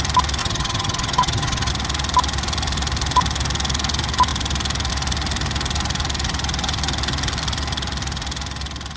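Film projector running with a steady whirring clatter, under five short beeps about a second apart: a film-leader countdown from five. The projector sound fades out near the end.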